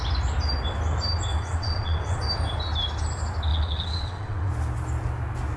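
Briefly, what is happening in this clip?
Birds chirping and twittering in short, high bursts, with a steady low rumble underneath.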